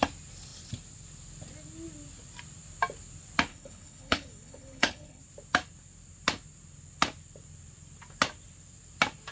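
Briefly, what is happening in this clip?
Machete chopping into an upright wooden pole braced on a stone block.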